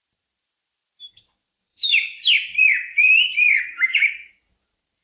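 Green leafbird (cucak ijo) singing: a faint short note, then about a second later a fast run of high, downward-slurred whistled notes lasting about two and a half seconds before it stops.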